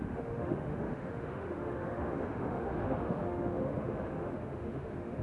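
Airbus A350-900's Rolls-Royce Trent XWB jet engines at takeoff power: a steady, crackling low rumble with a faint steady hum.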